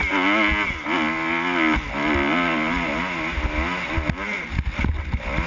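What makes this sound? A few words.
dirt bike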